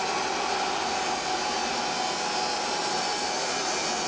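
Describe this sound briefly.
Large electric water pump sets in a pumping station running steadily: an even whir with a few constant whining tones that does not change.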